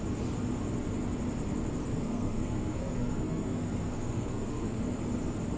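Steady hiss with a faint low hum: background room noise. No distinct kitchen sounds stand out.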